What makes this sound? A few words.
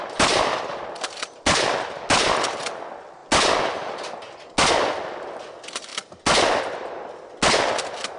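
shotgun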